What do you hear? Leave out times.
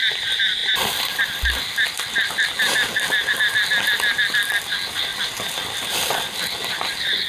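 Chorus of frogs calling: rapid, pulsing trills that overlap continuously.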